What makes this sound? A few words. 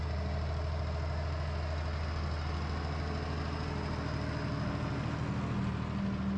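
tractor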